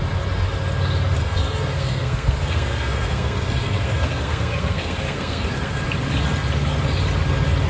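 Petrol pouring from a fuel can through a plastic funnel into a generator's fuel tank, a steady trickle over a steady low rumble.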